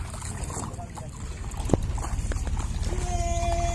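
Water trickling and splashing off a bamboo-framed fishing net lifted from shallow water, with a man wading. A single sharp knock about two seconds in, and a steady held tone through the last second.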